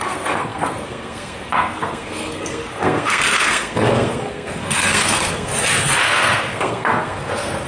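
Lamp parts and test leads being handled on a tabletop: a few knocks, the loudest about three and a half seconds in, and several short scraping, rustling sounds.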